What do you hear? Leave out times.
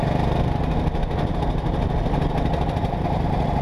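Go-kart engine running hard at racing speed, heard on board the kart, with its pitch shifting slightly through the corners.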